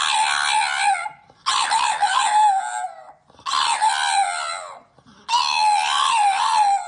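An animal's loud, wavering cries, repeated as long calls of about a second and a half each with short breaks between them.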